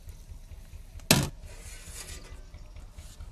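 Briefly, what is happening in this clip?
Steel cooking utensils clanking.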